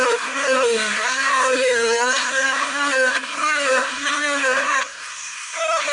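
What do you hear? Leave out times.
Handheld rotary tool with a small burr carving wood: a high whine whose pitch sags and recovers as the burr bites into the wood and eases off.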